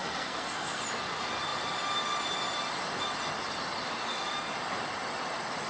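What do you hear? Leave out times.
Steam locomotive and wagon rolling slowly on curved track, the wheel flanges squealing in short high bursts several times over a steady rumble.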